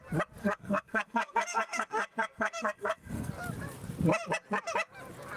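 Goose calls blown by hunters: rapid, loud honks and clucks, about five a second. They pause into fainter, more distant honking about three seconds in, then start again in a short burst.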